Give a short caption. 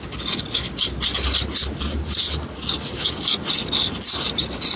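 Paper being torn slowly by hand: faint, small crackling rips and ticks with short gaps between them.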